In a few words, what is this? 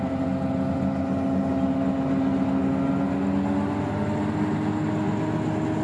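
tractor engine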